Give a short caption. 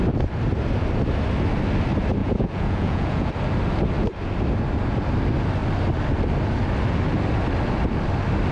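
Wind rushing over the microphone of a truck-mounted camera at road speed, over the low drone of the moving truck. It is a steady, dense noise with a few brief dips.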